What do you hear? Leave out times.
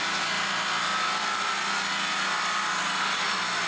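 Table-mounted power saw ripping a thick wooden plank lengthwise, a steady cutting noise with the motor's hum underneath, going on without a break.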